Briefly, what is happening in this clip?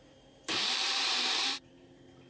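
Protein shake being made in a glass countertop blender jug.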